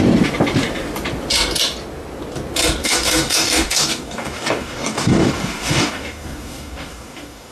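A Harbor Breeze Lynstead ceiling fan's pull chain being worked, with sharp clicks about one and a half seconds in, then a quick run of about seven clicks and rattles about two and a half seconds in. Dull thumps come at the start and about five seconds in.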